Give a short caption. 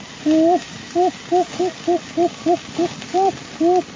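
A man hooting through pursed lips.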